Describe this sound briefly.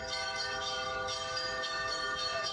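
Russian Orthodox church bells ringing.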